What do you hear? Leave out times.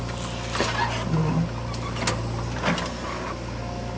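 JCB 3DX backhoe loader's diesel engine running steadily under digging load, with short clanks and scrapes from the bucket and boom several times as it digs and swings soil.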